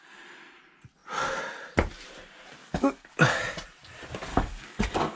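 A person with a backpack squeezing through a narrow rock cleft: two stretches of rustling, scraping and hard breathing, with several sharp knocks as the pack, feet or hands bump the rock.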